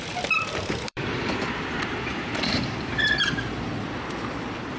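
BMX tyres rolling on a concrete skatepark, a steady low rumble with a few clicks and a short high squeak about three seconds in.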